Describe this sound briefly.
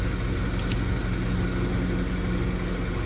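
Mini Cooper S R56's N18 1.6-litre turbocharged four-cylinder idling steadily.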